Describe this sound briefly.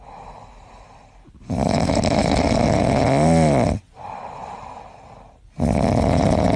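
A grey cat snoring in its sleep.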